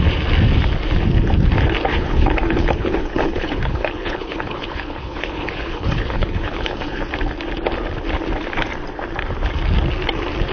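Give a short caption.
Mountain bike riding a rough dirt trail: wind buffeting the microphone, with many small clicks and rattles from the tyres and bike over the rough ground.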